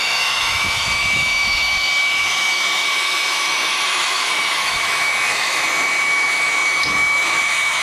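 Small handheld electric blower running steadily, a high motor whine over a rush of air, blowing into a portable charcoal grill to fan the coals.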